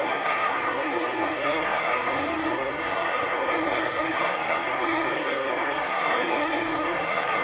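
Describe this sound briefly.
Airbus A320 cabin noise in flight, heard from inside the cabin: the jet engines and airflow making a steady drone with several steady tones.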